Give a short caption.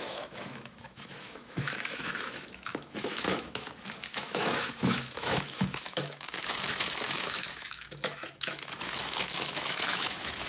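Plastic packaging crinkling and rustling as parcels are unpacked by hand, with sharp snaps and tearing sounds.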